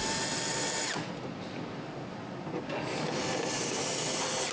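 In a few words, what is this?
power screwdriver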